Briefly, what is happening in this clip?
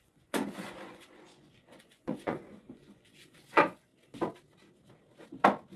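Solid timber posts knocking on wood as they are handled and set down on a workbench: a string of sharp wooden knocks and clunks.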